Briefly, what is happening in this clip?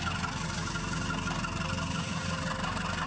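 Diesel-electric locomotive engine running steadily at idle.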